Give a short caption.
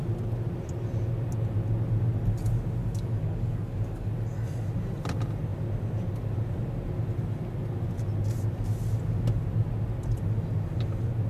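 Car driving, with a steady low drone of engine and road noise and a few faint clicks and ticks.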